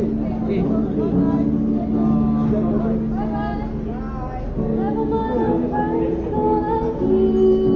Girl Singer, HIgh Street, Worcester, UK
Street sounds then a girl singer on the other side of the road performs over conversations and other random noise. Another experiment with long recordings.
MixPre 6 II with 2 Sennheiser MKH 8020s.
Worcestershire, England, United Kingdom, 26 August 2022, ~12:00